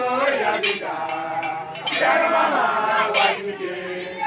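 A crowd of voices singing or calling out in loud held notes, with irregular sharp metallic clinks among them.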